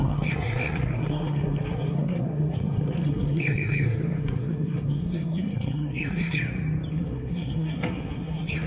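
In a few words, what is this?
bird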